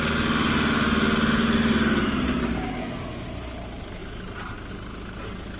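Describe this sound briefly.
Nissan Patrol 4x4 engine labouring through a flooded, muddy track, its revs rising and falling.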